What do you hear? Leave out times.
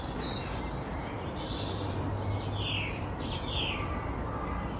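Several small birds chirping and singing over a steady background hiss.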